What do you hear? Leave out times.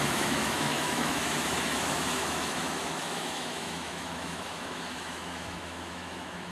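Road traffic: a vehicle's engine hum and tyre hiss on a wet street, starting suddenly and loud.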